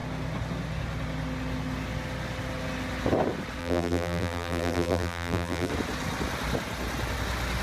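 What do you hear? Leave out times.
Diesel engine of a garbage compactor truck idling steadily.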